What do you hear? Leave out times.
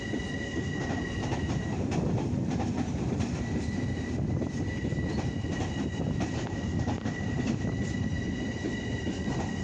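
Long Island Rail Road M7 electric multiple-unit train running past at platform level: continuous wheel rumble and clatter on the rails.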